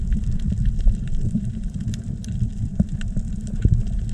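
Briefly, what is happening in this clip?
Underwater sound picked up by a camera in its housing while swimming over a reef: a steady, muffled low rush of water with constant faint crackling clicks.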